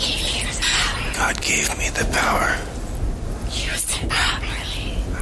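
A person whispering in breathy, hissing phrases, over a faint steady low hum.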